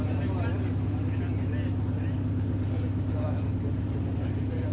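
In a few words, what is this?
engine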